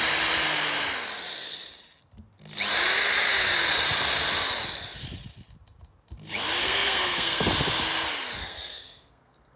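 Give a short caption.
Power drill boring pilot holes into a wooden seat through the holes of a metal mounting plate.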